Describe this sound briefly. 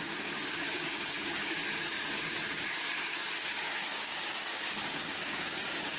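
Shower running: a steady hiss of water spray falling into a bathtub.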